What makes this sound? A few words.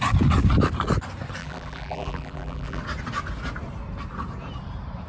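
dog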